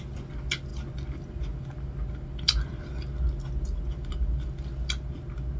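Close-miked chewing of a chicken ranch salad with iceberg lettuce: faint mouth sounds with a few sharp, crisp clicks scattered through, the loudest about two and a half seconds in.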